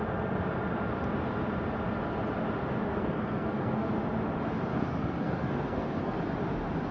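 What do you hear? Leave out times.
Train passing close by, a loud steady rumble with a humming tone running through it, slowly fading.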